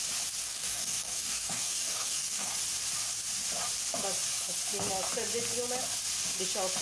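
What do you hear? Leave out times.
Yellow plastic slotted spatula stirring and scraping chickpeas and diced potatoes around a frying pan over a steady sizzle of frying.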